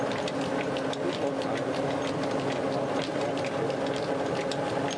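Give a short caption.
Old wooden belt-driven rice mill running steadily: a constant mechanical hum with a dense, fast, irregular ticking over it.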